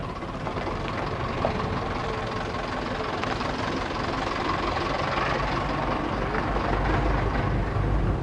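Fiat minibus engine running as the bus drives up and passes close by, a steady rumble that grows gradually louder.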